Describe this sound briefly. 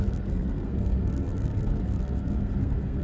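Toyota Vios race car's engine heard from inside the cabin, running at low speed with a steady low hum.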